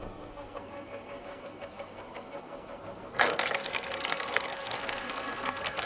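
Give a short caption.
Topshak WS1 electric garden shredder switched on and running with a steady motor hum.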